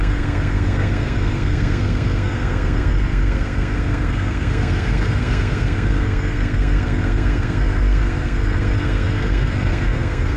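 RPS Hawk 250 single-cylinder engine running steadily while riding at road speed, mixed with heavy low wind rumble on the camera microphone.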